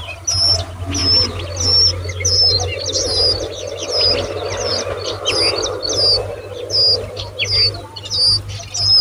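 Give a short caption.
Yellow-vented bulbul nestlings begging.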